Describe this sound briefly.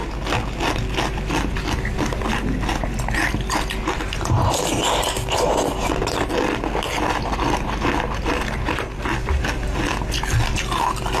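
Close-up eating sounds: wet biting, sucking and chewing of jelly balls on sticks.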